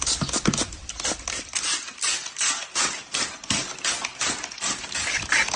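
A plastic trigger spray bottle being pumped, short spray bursts and trigger clicks in quick succession.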